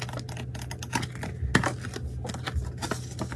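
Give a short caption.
Album packaging handled by hand: rustling and scraping of card and paper, with scattered small clicks and taps of plastic.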